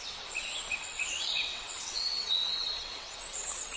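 Outdoor woodland ambience: small birds chirping and singing over a steady background noise, with a quick run of short chirps in the first half and a longer high phrase around the middle.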